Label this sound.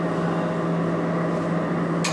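torque wrench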